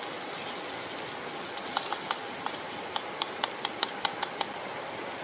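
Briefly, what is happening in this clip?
Steady rush of a mountain stream.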